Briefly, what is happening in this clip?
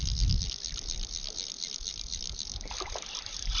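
Wind buffeting the microphone while a fly reel's click drag ratchets as a hooked trout is played.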